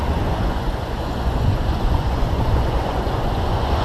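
Wind buffeting the microphone over the wash of small waves on the beach, a steady noise that swells slightly near the end.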